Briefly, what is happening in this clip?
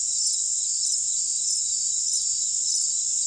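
A steady chorus of crickets trilling at night.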